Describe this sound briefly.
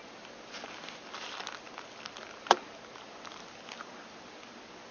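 Soft scrapes and small clicks of fingers working a SIM card into a Jolla phone's SIM slot.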